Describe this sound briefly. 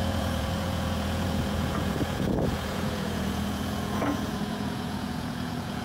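Kubota KX080-4 midi excavator's diesel engine running as the boom and bucket are worked.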